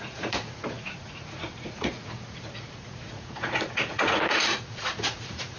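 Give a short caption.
Hold-down clamps on a CNC wasteboard being loosened and moved.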